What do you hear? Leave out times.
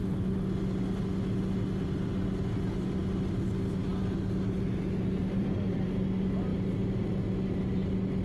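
Hovercraft engines and fans heard from inside the passenger cabin: a loud, steady drone with a deep hum.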